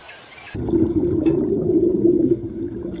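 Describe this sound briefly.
Cow mooing.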